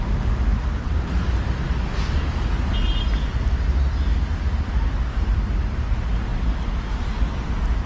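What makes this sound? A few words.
traffic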